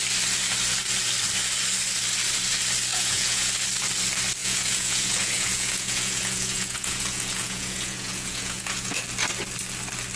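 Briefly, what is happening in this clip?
Food sizzling in oil in a frying pan.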